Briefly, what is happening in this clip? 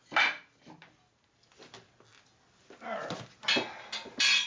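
Steel clanks and rattles from a manual tire changer's bar and hand tools being handled and set down: a string of irregular, separate metal impacts with short quiet gaps between.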